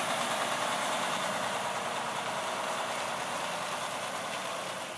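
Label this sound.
truck engine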